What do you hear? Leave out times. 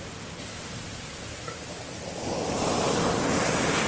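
Surf breaking and washing up a sandy beach in two loud surges.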